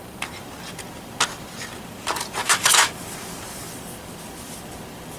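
A few sharp clicks and clatters, loudest about two and a half seconds in, as colored pencils are handled. Near the end a colored pencil starts shading on sketchbook paper in rapid, even strokes.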